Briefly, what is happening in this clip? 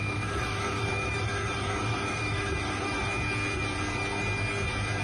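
Electric stand mixer running at a steady speed, its dough hook kneading wet bread dough in a stainless steel bowl: a constant motor hum with a thin high whine.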